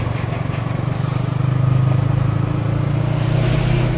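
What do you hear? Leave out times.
Yamaha XSR 155's single-cylinder engine and exhaust running under way.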